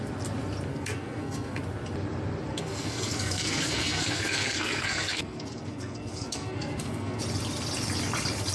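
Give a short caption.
Deep-frying in a pot of hot oil: a steady sizzle with scattered pops and crackles as sambosas and potato balls fry.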